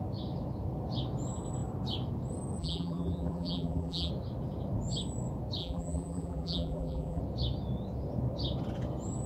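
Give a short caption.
Small songbirds chirping.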